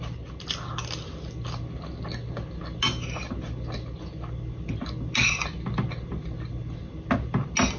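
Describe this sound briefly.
Chewing and eating sounds close to the microphone, with cutlery scraping and clinking against plates: several sharp clicks.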